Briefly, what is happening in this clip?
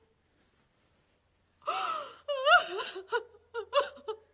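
A woman crying in anguish: a few short choked sobs.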